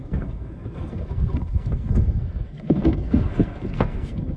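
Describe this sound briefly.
Wind buffeting the microphone on an open boat, with scattered knocks and clicks from handling fishing gear and a landed fish.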